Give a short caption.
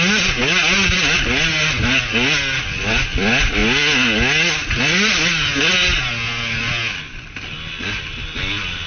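Husaberg TE125 two-stroke enduro motorcycle engine being ridden hard, its pitch rising and falling again and again with throttle changes and gear shifts.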